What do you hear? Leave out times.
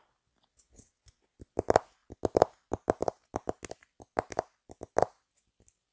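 Close-miked handling of a stiff paper card.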